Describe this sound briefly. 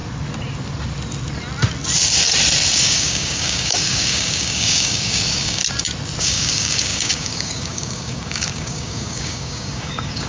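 Marinated meat sizzling as it is laid on a small charcoal grill's wire grate over hot coals.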